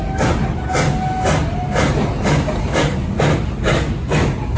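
Puffing Billy NA-class 2-6-2T steam locomotive 12A chuffing slowly and evenly, about two exhaust beats a second, as it moves carriages at shunting speed. A faint high squeal sounds briefly in the first two seconds.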